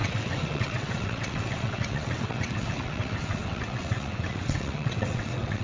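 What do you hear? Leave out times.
Ride-on miniature train rolling along its track, a steady low rumble with irregular clicks and knocks from the wheels and running gear.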